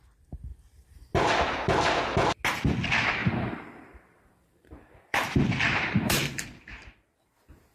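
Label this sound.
rifle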